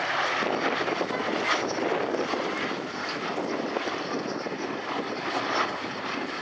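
Boeing B-17G Flying Fortress's four Wright R-1820 Cyclone radial piston engines running as the bomber flies past overhead, a steady drone that gets a little quieter from about three seconds in.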